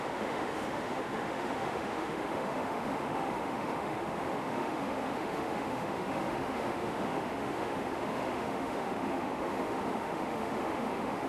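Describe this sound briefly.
Steady cabin noise of a Boeing 757 airliner in flight, heard from a window seat: the even rush of airflow and engine noise as the plane descends through cloud.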